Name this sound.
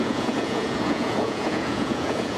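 freight train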